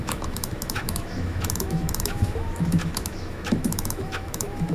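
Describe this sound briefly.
Typing on a computer keyboard: quick, irregular keystrokes clattering on.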